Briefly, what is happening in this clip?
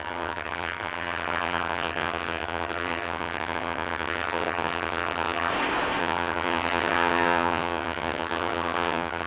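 Airbus A350-900 jet airliner taking off, its Rolls-Royce Trent XWB engines at takeoff power through the roll and lift-off.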